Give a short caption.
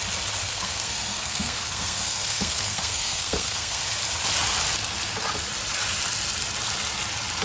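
Curry sauce sizzling steadily in a non-stick pan.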